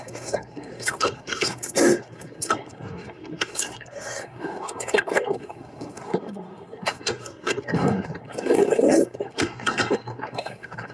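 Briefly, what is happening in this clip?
Close eating sounds: chewing mouthfuls of boiled egg, with a metal spoon clicking and scraping against the bowl in irregular short clinks.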